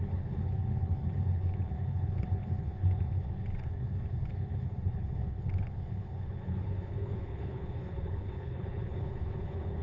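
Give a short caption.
Car driving on a paved road, heard from inside the cabin: steady low engine and road rumble.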